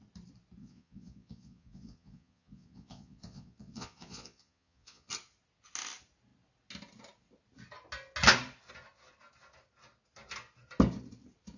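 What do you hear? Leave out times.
A screwdriver backing out the mounting screws of a cooling fan from a sheet-metal power supply case: stretches of steady scraping as the screws turn, among many irregular metallic clicks and knocks.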